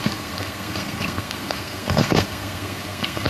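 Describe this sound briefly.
Metal kitchen tongs clicking and clinking against a wire-mesh strainer of cooked noodles. A few scattered light clicks.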